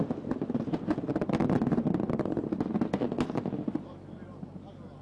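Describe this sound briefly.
A rapid string of sharp blast reports from more than 330 buried explosive charges fired one after another along an earthen dyke.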